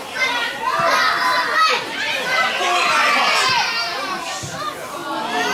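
Several overlapping high-pitched voices shouting and calling during a women's football match, with a sharper loud moment about one and a half seconds in.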